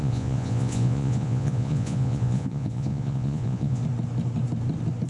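A steady low machine hum, with a few faint clicks of a metal fork stirring yeast into water in a plastic tub.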